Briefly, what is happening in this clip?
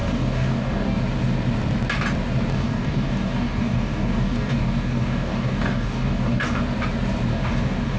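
Stir-frying in a wok: a steady low hum with occasional sharp clicks of the spatula against the pan.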